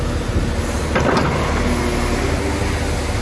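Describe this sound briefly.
Diesel engine of the excavator carrying the quick coupler idling steadily.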